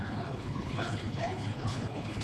berlin, hermannplatz: warenhaus, milchprodukte - the city, the country & me: dairy products department at karstadt department store
the city, the country & me: june 2, 2008